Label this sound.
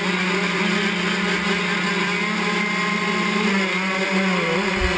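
dirt bike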